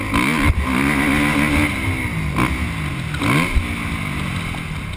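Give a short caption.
Kawasaki KX450F single-cylinder four-stroke motocross engine revving up and falling back again and again as the rider works the throttle and gears at speed.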